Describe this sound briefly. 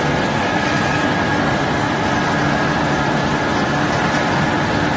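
Two vertical pellet mills running steadily while pressing out pellets. There is an even mechanical din with a steady low hum and a higher whine.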